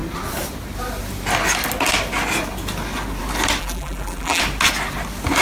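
Steel probes and wire cables of a BBQ meat thermometer knocking and rattling as they are handled on a tabletop: four short metallic clicks, the loudest about one and a half and four seconds in.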